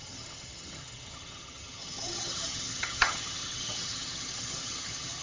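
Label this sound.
torque wrench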